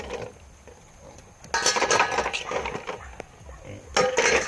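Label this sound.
snail shells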